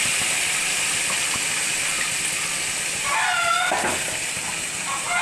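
Freshly added hot water boiling and sizzling in a pan of broken-wheat upma, a steady hiss that slowly fades. A sharp click about three and a half seconds in.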